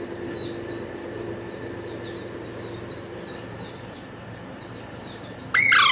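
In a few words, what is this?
parakeet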